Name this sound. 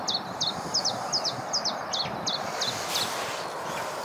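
songbird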